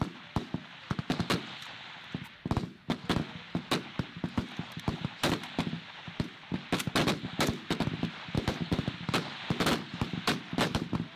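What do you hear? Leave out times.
Many 5.56 mm M16A2-type rifles firing along a firing line.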